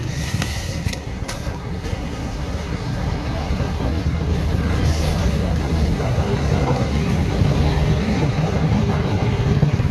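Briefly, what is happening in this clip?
Steady low rumble of background road traffic.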